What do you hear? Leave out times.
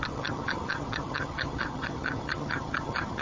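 A steady run of rapid, evenly spaced ticks.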